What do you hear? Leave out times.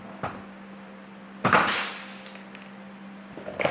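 Pneumatic pop-rivet guns setting aluminium blind rivets.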